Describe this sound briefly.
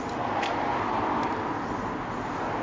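A road vehicle passing.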